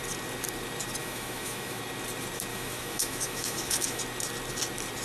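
Folded paper modules of an origami bracelet crinkling under the fingers as a paper tab is worked into a pocket: faint scattered crinkles and ticks, with a few sharper ones about halfway through.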